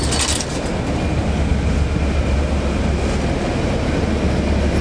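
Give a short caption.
Cummins ISL9 diesel engine of a NABI 416.15 transit bus, heard from inside the cabin, running with a steady low drone.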